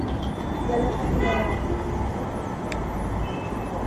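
Street ambience: a steady low traffic rumble with brief snatches of passers-by's voices.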